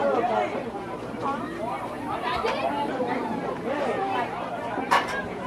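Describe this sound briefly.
Spectators chattering.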